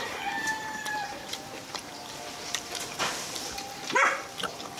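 A dog barking twice near the end, two short sharp barks about a second apart.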